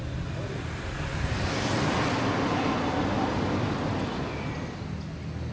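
A road vehicle passes by: its engine and tyre noise swells to a peak about two seconds in and fades away again.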